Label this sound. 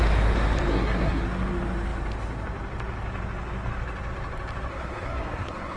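motorcycle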